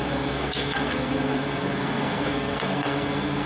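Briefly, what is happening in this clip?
A few light metallic clicks and clinks of small transfer-case parts being handled, over the steady hum of a shop fan.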